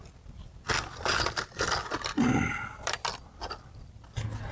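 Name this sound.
drill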